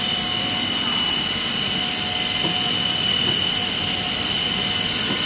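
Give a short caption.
PE pipe extrusion line running: a steady mechanical whir with high-pitched whining tones layered over it.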